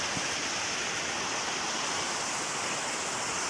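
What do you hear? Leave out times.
Steady rain falling on a roof.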